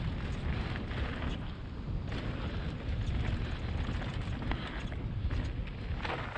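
Mountain bike riding fast down a dirt singletrack. Wind buffets the head-mounted action camera's microphone with a heavy rumble, over tyre noise on the dirt and frequent clicks and knocks from the bike jolting over bumps.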